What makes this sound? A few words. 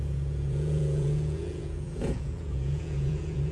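truck engine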